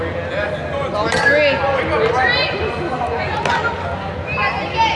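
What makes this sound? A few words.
softball bat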